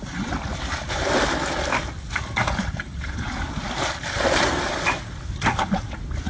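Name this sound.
water bailing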